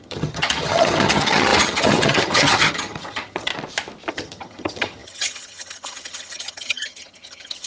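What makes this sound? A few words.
electrical cable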